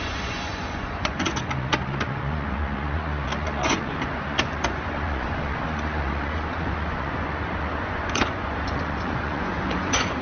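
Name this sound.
wrench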